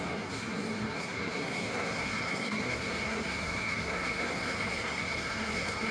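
Commercial washer extractor running under test: a steady machine drone with a constant high whine.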